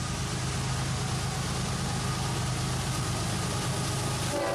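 Norfolk Southern GE wide-cab diesel locomotives hauling a double-stack intermodal train past at close range: a steady low engine rumble over the rushing noise of the train. The multi-tone air horn sounds once, briefly, about four and a half seconds in.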